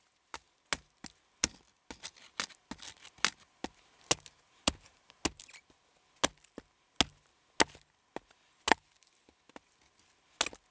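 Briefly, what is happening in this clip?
A long-bladed knife chopping down into a thin upright stick of dry wood, splitting off kindling.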